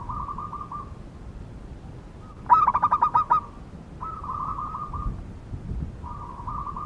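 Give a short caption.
Zebra dove (perkutut) cooing.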